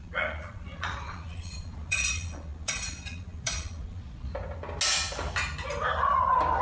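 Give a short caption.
Sharp clinks of a metal ladle and dishes.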